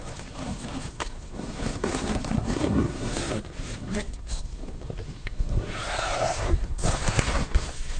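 Nylon tent fabric and bedding rustling and scraping as someone moves about inside a tent, with a tent-door zipper rasp about six seconds in that rises and then falls in pitch as the door is unzipped.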